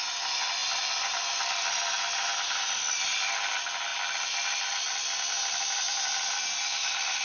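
Angle grinder with a cutting disc running steadily as it cuts into the base of a metal railing post.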